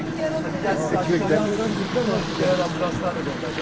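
Indistinct voices of several people talking, over a steady background hiss.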